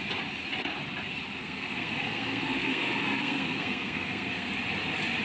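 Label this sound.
truck engine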